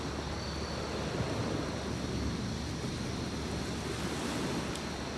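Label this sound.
ocean waves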